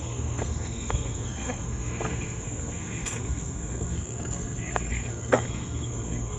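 Steady, high-pitched chorus of insects, with scattered light footsteps on asphalt.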